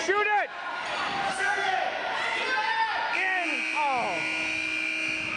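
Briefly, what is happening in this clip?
Youth basketball game in a gym: a basketball bouncing on the hardwood floor under a steady din of players' and spectators' voices and shouts that echo around the hall.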